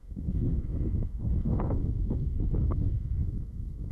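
Wind buffeting the microphone: an uneven low rumble that swells about half a second in and eases off near the end, with a few faint crackles.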